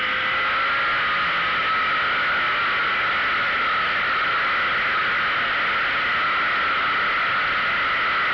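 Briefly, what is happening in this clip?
Dirt-track street stock race car's engine running hard at racing speed, heard from the car's own rear deck, loud and steady with its pitch drifting slightly up and down.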